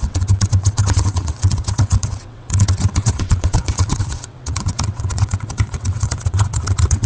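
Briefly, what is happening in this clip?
Typing on a Cherry KC 4000 ultra-slim keyboard with low-profile SX keys, recorded close up.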